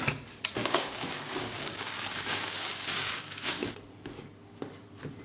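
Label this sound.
plastic bag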